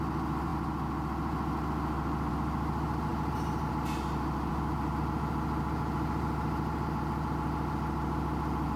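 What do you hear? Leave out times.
Turbocharged LS-swapped V8 in a K5 Blazer running steadily on a chassis dyno.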